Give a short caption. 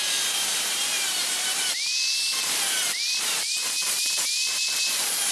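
Handheld electric grinder working a rusty steel floor pan, switched on in many short bursts; each burst rises quickly to a steady high whine, over a hiss of grinding.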